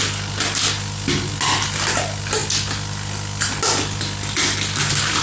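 Plastic fish bag crinkling and rustling in short, irregular bursts as its neck is twisted and tied shut, over a steady low hum.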